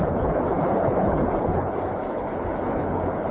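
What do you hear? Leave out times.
Steady rush of whitewater river current, with occasional low buffeting of wind on the microphone.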